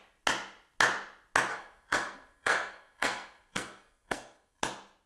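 Sharp knocks repeating at an even, slow pace of about two a second, each with a short ringing tail, a little softer in the second half.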